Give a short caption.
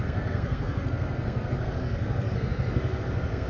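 Steady low rumble of city traffic going by.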